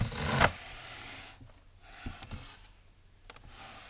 Sound effects > Objects / House appliances
Wooden Drawer 06
drawer, open, wooden